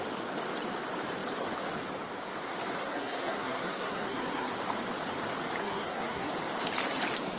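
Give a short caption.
Small creek's water running over rocks: a steady rush, with a few faint clicks scattered through it.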